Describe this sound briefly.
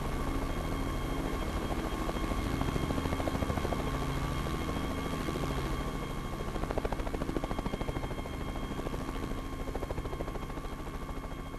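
Helicopter flying with a steady turbine whine over a fast beat of rotor blades.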